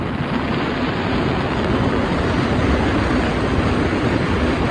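Jet ski running at speed across open water: a steady, even rushing noise of engine and water spray.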